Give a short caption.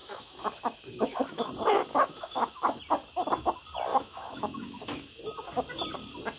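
Chickens clucking among many short, irregular knocks and rustles.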